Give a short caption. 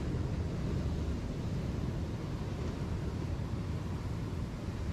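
Surf breaking and washing against a rocky shoreline, with wind buffeting the microphone as a steady low rumble.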